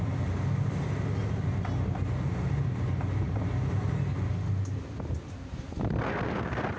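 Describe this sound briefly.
Boat engine running with a steady low hum over the wash of the sea.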